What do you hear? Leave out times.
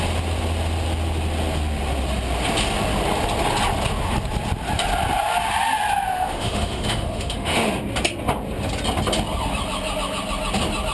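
A 1974 AMC Javelin AMX race car's engine running hard at racing speed, heard from inside the stripped cabin.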